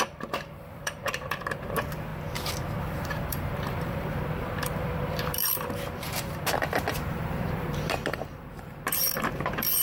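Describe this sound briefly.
Socket wrench ratchet clicking as a socket on a long bar works the nut on the air spring's upper mounting stud.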